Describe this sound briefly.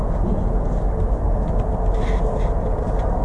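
Steady low outdoor rumble with a faint droning hum, broken by a few scattered clicks.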